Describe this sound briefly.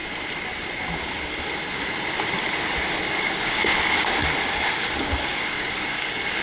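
Steady rush of whitewater in a river rapid in high water, heard from a kayak.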